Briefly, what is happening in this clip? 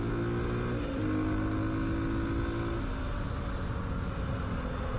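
Victory MRX 150 single-cylinder four-stroke engine running under way, with wind on the helmet microphone. The engine pitch steps at gear changes and rises again as it accelerates.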